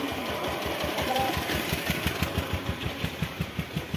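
A small engine running with an even chug of about five or six beats a second, over the hiss of steady rain on a wet road. A steady hum stops just after the start.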